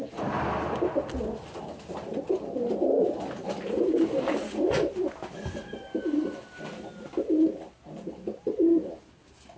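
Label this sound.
pigeon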